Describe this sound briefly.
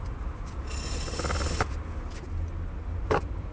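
Zhiguli alternator carbon brush being filed down by hand to fit the Aveo's Valeo brush holder.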